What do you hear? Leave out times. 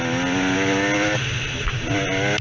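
KTM 300 two-stroke dirt bike engine under hard riding, the revs rising and falling again and again through the gears.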